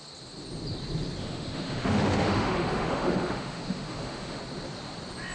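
Thunder rumbling up to a loud clap about one and a half seconds in, then rolling away, with rain. A crow begins cawing near the end.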